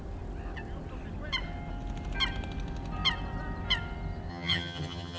København, Denmark - Lake ambiance and distant bells
Sounds of the birds swimming : Eurasian Coot, Common Moorhen, Greater White-fronted Goose. At the backyard, the bells ringing 6PM. Pleasant distant sound with the lake ambiance.